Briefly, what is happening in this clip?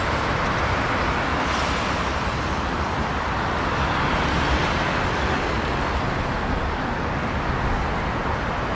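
Steady traffic on a multi-lane city avenue, with cars passing by one after another.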